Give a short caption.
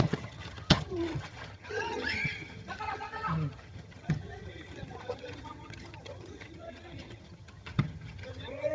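Players shouting across a small outdoor football pitch, with four sharp thuds of the ball being kicked.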